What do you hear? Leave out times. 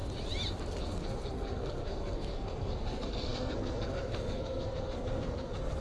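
Brushless-motor RC rock crawler (Axial SCX10 III) running its electric drivetrain at crawling speed: a steady motor and gear whine over a constant low rumble.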